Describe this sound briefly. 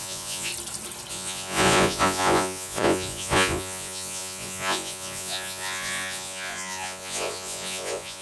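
Kitchen faucet running steadily into a stainless steel sink as raw chicken parts are rinsed under the stream. A few sharp knocks against the sink break through.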